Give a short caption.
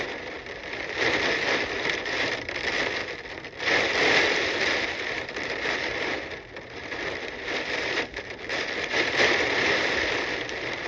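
Hurricane wind gusting through trees with heavy rain.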